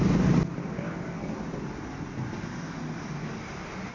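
Motor vehicle engines running in street traffic, louder for about the first half second, then a steadier, quieter hum.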